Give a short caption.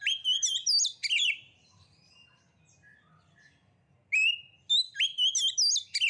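Male oriental magpie-robin singing.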